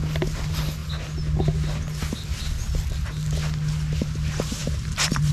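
Beagle puppy moving about and nosing among plush toys on a fleece blanket: scattered soft rustles and light taps, over a steady low hum.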